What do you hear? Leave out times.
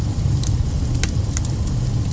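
Wood fire burning in a fireplace: a steady low rumble with many sharp crackles and pops spitting out at irregular moments.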